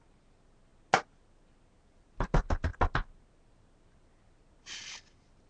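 Snuff tin being handled close to the microphone: a sharp click, then a quick run of about seven taps in under a second, and a short hiss near the end.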